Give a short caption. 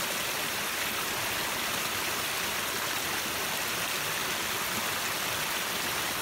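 A small waterfall splashing down a rock face into a shallow stony stream: a steady, even rush of water, more hiss than rumble.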